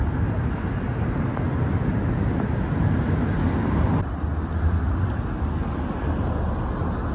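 Steady city street traffic noise, with cars driving past close by. About four seconds in it cuts to a slightly different, similar traffic ambience.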